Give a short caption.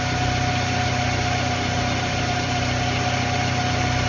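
Automatic screw machine (auto lathe) running steadily while turning a pin from bright round steel bar under a flood of cutting oil, a steady whine over a low hum.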